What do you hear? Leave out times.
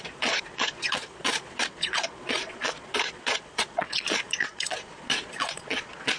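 Shaved ice crunching between the teeth as mouthfuls of matcha shaved ice are chewed.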